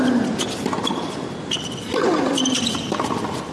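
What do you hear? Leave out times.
Tennis rally on a hard court.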